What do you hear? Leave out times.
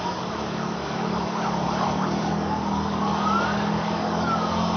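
Steady road-traffic noise with an emergency-vehicle siren wailing: its pitch rises and falls slowly.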